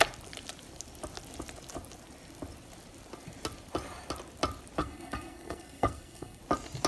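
Silicone whisk stirring cake batter in a stainless steel mixing bowl, with faint irregular taps and clicks of utensils against the bowl, coming more regularly from about halfway through.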